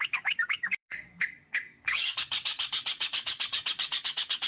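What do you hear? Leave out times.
Yellow-vented bulbul (trucukan) calling.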